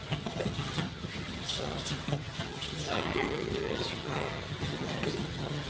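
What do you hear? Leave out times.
Grapplers rolling on foam mats: frequent short thuds and scuffs of bodies hitting and sliding on the mat, over indistinct chatter from many people around the room.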